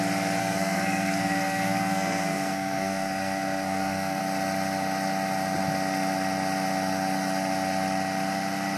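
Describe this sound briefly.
Engine-driven paddock vacuum and the Walker ride-on mower towing it, running steadily with a constant drone.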